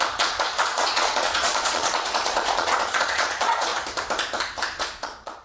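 A small audience applauding, a dense run of hand claps that fades out near the end.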